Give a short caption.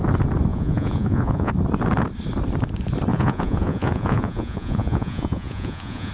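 1992 Sea Ray Ski Ray speedboat engine running at speed as the boat passes close by.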